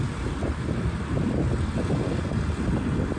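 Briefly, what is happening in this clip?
Liugong B160C crawler bulldozer's diesel engine running steadily under load as it pushes a heap of soil, with a constant low rumble and an irregular clatter of small knocks.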